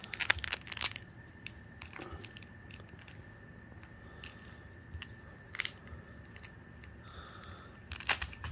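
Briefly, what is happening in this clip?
Lhasa Apso puppy gnawing and tugging at a plush toy.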